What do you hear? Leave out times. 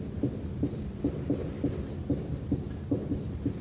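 Dry-erase marker writing on a whiteboard: a run of short, irregular strokes and taps as letters are formed, over a steady low hum.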